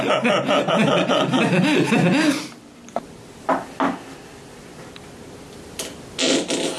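Men laughing for about three seconds, then a quiet room with a few light knocks as a small plastic jar of Flarp noise putty is handled on the table, and a short louder noise near the end.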